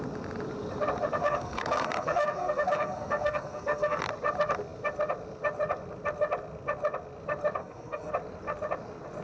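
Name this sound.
bicycle brakes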